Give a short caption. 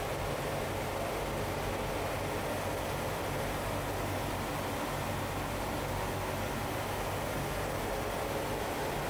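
Steady rushing air and machinery noise of an automatic electrostatic enamel powder coating line, with a low hum underneath.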